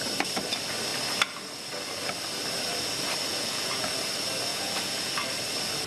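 Water boiling hard around instant noodles in a small pot, a steady bubbling hiss, with a few sharp clicks from the glass lid and wooden chopsticks against the pot, the loudest about one and a half seconds in.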